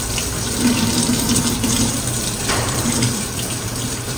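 Water running steadily from a tap into a sink while plastic forks are washed by hand.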